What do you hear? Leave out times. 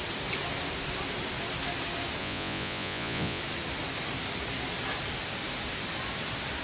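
A steady, even rushing noise at a constant level, with faint voices in the background.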